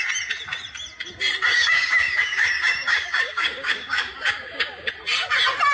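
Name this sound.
laughter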